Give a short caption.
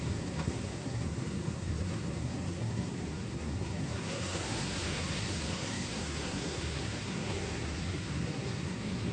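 Food frying in a pan on a gas stove, a steady sizzle over a constant low hum, with a couple of light clicks.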